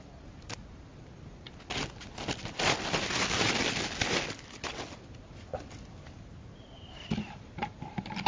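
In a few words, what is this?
plastic bag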